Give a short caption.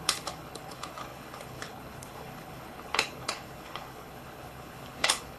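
Small magnetic balls clicking as they are snapped together and pushed into place by the fingers: irregular sharp clicks.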